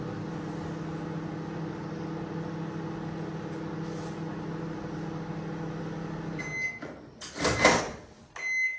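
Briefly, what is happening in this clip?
Countertop microwave oven: the door is shut with a knock, the keypad beeps a few times.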